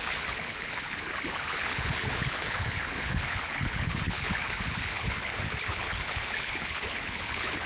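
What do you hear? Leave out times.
A hose jet spraying water onto wet pavement, a steady hiss.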